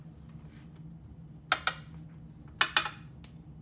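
A small glass bowl clinking against a stainless steel mixing bowl as cream of tartar is tapped out of it: two pairs of sharp clinks about a second apart, each with a short ring, then one more clink near the end as the glass bowl is set down.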